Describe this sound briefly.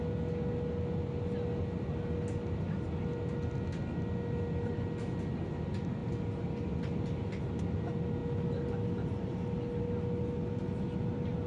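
Airliner cabin noise: a loud, even rumble of engines and rushing air with a steady whine held at one pitch.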